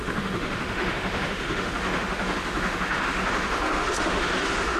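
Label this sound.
steam locomotive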